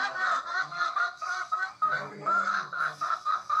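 Chickens clucking close by: a loud, rapid run of short, repeated calls, about four a second.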